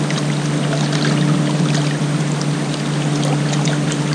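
Small waves lapping and trickling among the rocks at the water's edge, with faint scattered ticks and a steady low hum underneath.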